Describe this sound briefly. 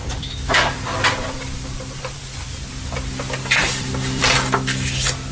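Sheets of kraft cardstock handled and set down on a table: a few separate soft knocks and rustles.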